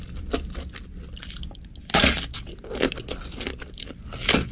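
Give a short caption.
Close-miked eating: wet chewing and lip smacks on a mouthful of rice and spicy beef stir-fry.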